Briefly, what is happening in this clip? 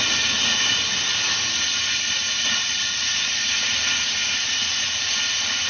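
Compressed air hissing through a venturi-type coolant vacuum refill tool as it pulls a vacuum on the car's cooling system.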